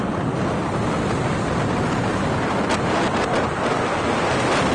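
Wind rushing over the microphone of a moving vehicle, mixed with steady road and engine noise, with a few brief crackles of buffeting from about three seconds in.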